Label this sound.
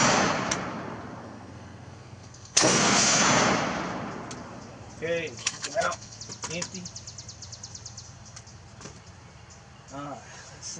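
rifle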